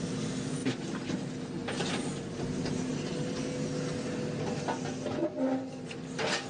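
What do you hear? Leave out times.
JCB backhoe loader's diesel engine running steadily, heard from inside its cab, with a continuous drone.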